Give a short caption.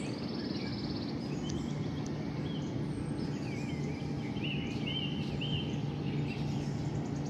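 Birds chirping on and off over a steady low outdoor background hum.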